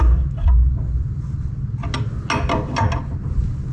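Hand-tool work on a diesel turbocharger: a 17 mm wrench clicking and tapping against metal fittings as it is worked, in short separate clicks, with a few low thuds in the first second.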